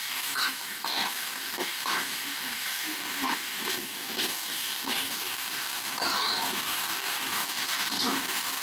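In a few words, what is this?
stir-fry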